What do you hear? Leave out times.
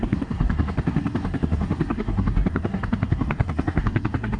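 Multirotor drone's propellers whirring steadily, a fast even rotor pulsing that holds the same pitch throughout.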